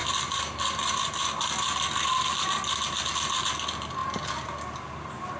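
Plastic spice packet crinkling and rattling as masala powder is shaken and tapped out of it: quick clicks that die away about four seconds in.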